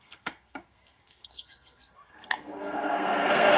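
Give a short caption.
Small birds chirping on and off.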